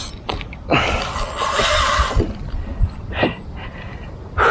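Effortful breaths and snort-like exhalations from an angler straining against a hard-pulling jack crevalle on the rod. There is one long breathy exhale about a second in and a louder grunt near the end.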